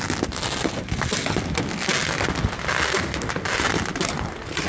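Consumer fireworks and firecrackers going off: many irregular sharp pops and crackles, with a couple of brief hissing stretches in the middle.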